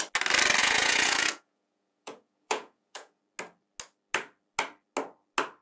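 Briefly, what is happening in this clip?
Small neodymium magnet balls clicking and snapping together as rows of them are laid onto a magnet-ball build.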